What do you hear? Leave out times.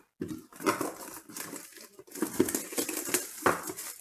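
Sealed trading-card boxes being unwrapped and opened by hand: plastic wrap tearing and crinkling, with cardboard lids and foam inserts handled, in short separate bursts and two longer stretches of rustling.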